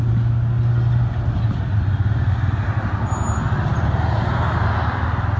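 A steady low engine hum, with a rushing noise that swells about two and a half to four and a half seconds in.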